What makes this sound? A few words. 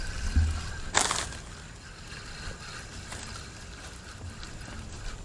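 fish splash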